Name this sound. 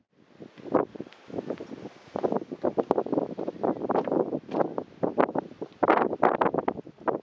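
wind noise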